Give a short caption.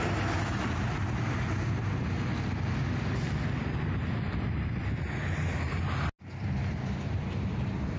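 Road traffic passing below on a multi-lane boulevard: a steady rumble of truck and car engines and tyres.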